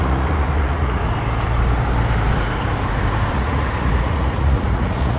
Drottning Christinas väg, Uppsala, Sweden - Uppsala Slott hill at night
A windy night on the hill in front of the Uppsala Castle. Cars driving below. Gravel sounds.
Recorded with Zoom H2n, 2ch stereo, deadcat on, held in hand.
15 February 2019